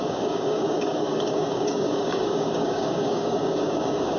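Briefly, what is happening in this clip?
A fan's steady hum fills the room.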